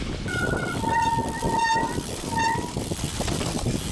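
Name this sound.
bicycle brakes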